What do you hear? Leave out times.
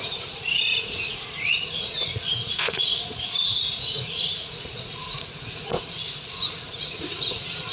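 Small birds chirping and twittering throughout, with a few sharp clicks from hands handling a small electric water pump.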